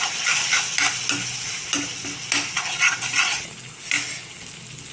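A steel spoon stirs garlic and ginger paste into spiced onion masala frying in oil in a metal kadai. The masala sizzles, and the spoon clinks sharply against the pan about five times.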